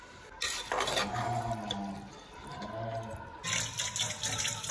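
Tap water running into a steel bowl in a stainless steel kitchen sink while hands rinse and rub leafy greens, splashing. A sharp click comes under half a second in, and the water noise grows louder and brighter about halfway through.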